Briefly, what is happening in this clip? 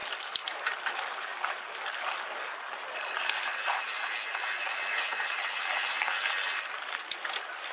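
Mountain bike rolling fast over a dry dirt trail strewn with leaves.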